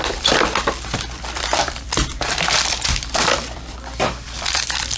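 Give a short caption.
Foil trading-card pack wrappers crinkling as they are handled and torn open.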